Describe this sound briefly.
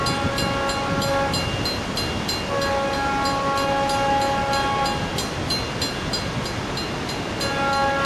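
Approaching locomotive horn sounding a series of long blasts, a short one and a final, louder long blast, in the pattern of a grade-crossing warning. A steady, regular ticking runs underneath throughout.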